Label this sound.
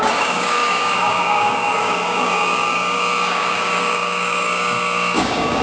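horn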